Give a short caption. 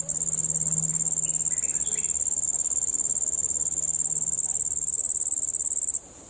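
A cricket singing a continuous, high-pitched trill by rubbing its raised forewings together.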